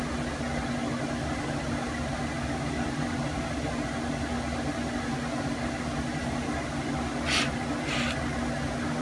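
Steady low electrical hum of background room noise, with two brief soft rustles near the end as a hand moves over the phone.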